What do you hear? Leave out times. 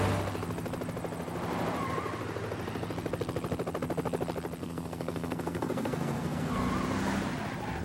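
BMW X5 SUV driving along a road, its engine a steady drone heard from inside the cabin.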